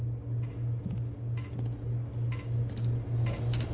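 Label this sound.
gas stove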